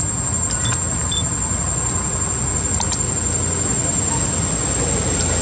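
A steady high-pitched insect trill runs over a low background rumble, with a few faint clicks about one and three seconds in.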